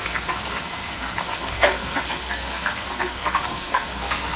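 English bulldog puppies feeding from a steel pan and scrambling on newspaper: a run of irregular small clicks, smacks and patter, with one sharper click a little under two seconds in.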